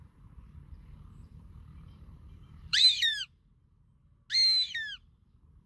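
Goshawk calling: two loud, shrill calls about a second and a half apart, each a quick run of slurred notes falling in pitch.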